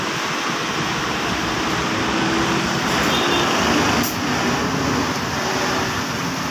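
Steady road-traffic noise, with one sharp click about four seconds in as the plastic power window switch parts are pressed together.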